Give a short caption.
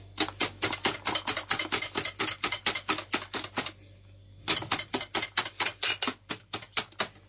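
Wire whisk beating a liquid egg, sugar and oil batter in a glass bowl: rapid, rhythmic clinks of the wires against the glass, in three spells with short pauses between them.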